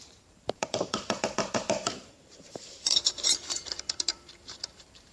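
Metal transmission parts clicking and clinking as a new washer is worked into place by hand inside a TH350 case: a quick run of about a dozen light clicks, then a louder cluster of clinks with a brief metallic ring.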